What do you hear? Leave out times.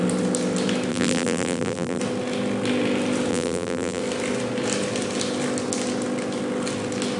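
Thermal tattoo stencil copier running mid-copy: a steady motor hum while the stencil sheet is drawn through, with light crackling and crinkling of the transfer paper.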